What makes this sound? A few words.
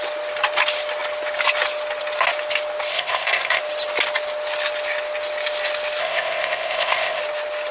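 appliance installation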